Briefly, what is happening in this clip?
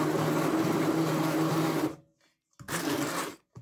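Hand-held immersion blender running in a stainless steel bowl of cottage cheese, eggs, sour cream and semolina, switched on and off.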